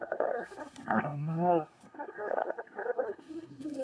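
A man roaring and growling without words: several rough, strained growls with short breaks between them, some rising and falling in pitch.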